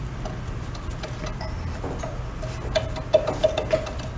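Light hammer taps on the camshaft pin of a seized Briggs & Stratton 6S engine, trying to drive the pin out: metal-on-metal ticks, each ringing at the same pitch. They are sparse and faint at first, then come quicker and louder from about three seconds in.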